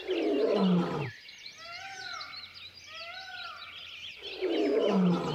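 Wild-animal soundscape: a deep roar, then birds chirping with a clear two-note call heard twice, then a second deep roar that cuts off suddenly.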